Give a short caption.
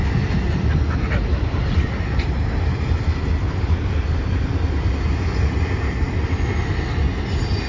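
Steady low rumbling noise with a faint hiss over it, unbroken and without distinct events.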